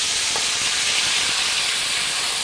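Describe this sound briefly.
Boneless chicken thighs searing in oil in a hot stainless steel pan, a steady loud sizzle with spatter as the pieces are flipped with tongs. The pan is hot enough for a proper sear.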